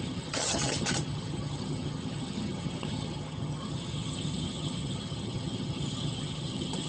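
Portable ceramic infrared gas heater on a butane cartridge being lit: a loud sharp burst followed by a couple of quick clicks about half a second in, then a faint steady hiss of the burner as the ceramic plate heats up.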